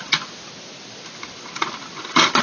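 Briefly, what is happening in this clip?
Irregular light clicks and knocks.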